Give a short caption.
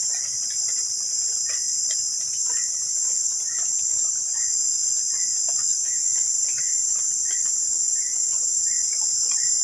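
Chorus of tropical forest insects.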